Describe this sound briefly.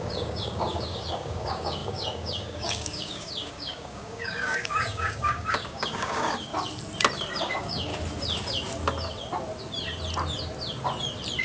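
Birds chirping in quick runs of short, high, falling notes, with a few sharp knocks.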